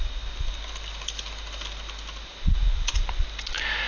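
Typing on a computer keyboard: a scattered run of key clicks, with dull low thumps near the start and again about three seconds in.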